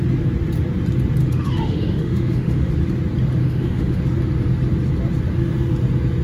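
Jet airliner cabin rumble from inside the passenger cabin as the plane rolls along the ground, a steady engine drone with a low hum. About one and a half seconds in, a brief high whine falls in pitch.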